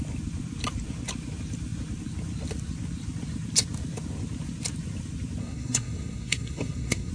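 A person eating fish soup from a spoon: chewing and lip smacks heard as sharp, irregular clicks, about nine in all, over a steady low rumble.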